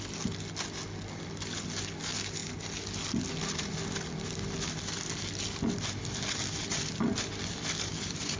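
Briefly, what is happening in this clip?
Disposable plastic food gloves crinkling and rustling as hands pull apart and shape sticky glutinous rice dough.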